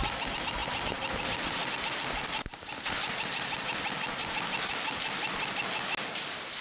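An airsoft rifle firing on full auto: a rapid, even rattle of shots in long bursts, with short breaks between them about a third of the way in and again near the end.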